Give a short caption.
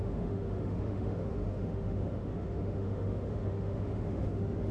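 Steady in-cabin road noise of a car cruising on an expressway: an even low rumble of tyres and engine with a faint steady hum.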